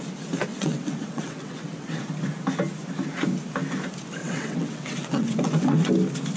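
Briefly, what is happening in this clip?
Hands cleaning and moving battery cables in a metal battery box.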